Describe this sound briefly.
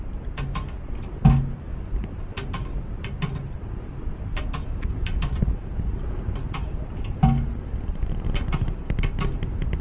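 Homemade Hipps-toggle electric pendulum clock running.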